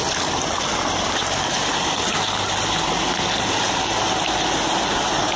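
Fountain water splashing and running steadily, with a faint low hum underneath.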